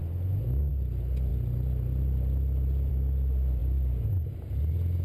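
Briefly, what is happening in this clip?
Supercharged K20/K24 engine and exhaust of a 2008 Honda Civic Si, heard loud and close from the car's side while driving.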